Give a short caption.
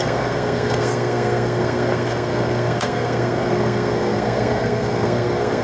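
Microwave oven running with a steady hum, a stack of compact discs inside. A few sharp clicks.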